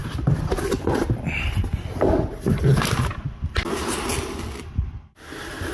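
Cardboard shipping box being opened and handled by hand: flaps rustling and scraping, with several sharp knocks as the boxed clutch kit inside is slid out and set down on a concrete floor.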